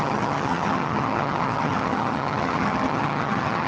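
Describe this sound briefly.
Steady road traffic on a busy city boulevard: a continuous wash of cars and other vehicles driving past.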